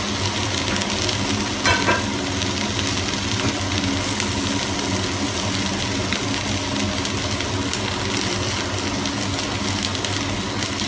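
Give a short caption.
Chopped food frying in a stainless steel pot, a steady sizzle with a few sharp crackles.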